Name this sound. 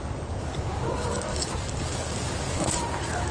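chicken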